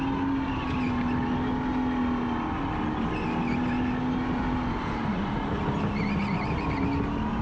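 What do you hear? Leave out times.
Electric go-kart heard from on board during a hot lap: a steady motor whine that dips in pitch several times as the kart slows for corners and climbs again on the straights, over constant tyre and track noise.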